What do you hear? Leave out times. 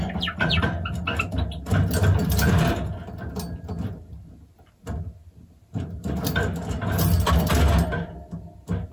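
Budgerigar warbling and chattering in a long, irregular run of short chirps and squawks.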